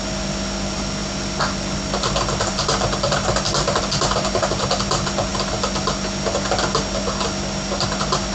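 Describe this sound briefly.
Typing on a computer keyboard.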